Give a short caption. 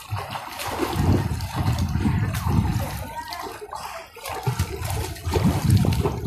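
Sea water lapping and sloshing against shoreline rocks in irregular surges.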